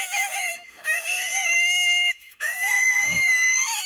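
Juliana mini pig squealing while being carried in someone's arms: three long, high, steady squeals with short breaks between them.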